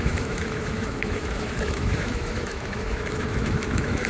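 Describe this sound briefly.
Electric skateboard on pneumatic off-road wheels rolling fast over a packed-dirt trail: a steady low rumble of tyres on dirt, with a few sharp clicks from bumps or small stones.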